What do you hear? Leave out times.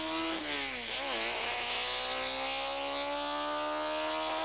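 Brabham-Honda BT18 Formula 2 car's four-cylinder Honda engine accelerating hard.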